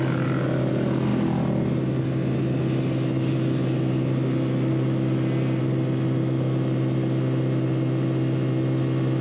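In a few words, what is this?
engine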